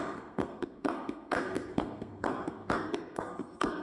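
Sharp percussive hits in a steady rhythm, about two a second, each with a short fading tail, with softer taps in between.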